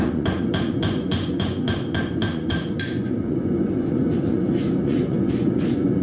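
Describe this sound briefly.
Hand hammer striking hot steel on an anvil: a few scattered blows.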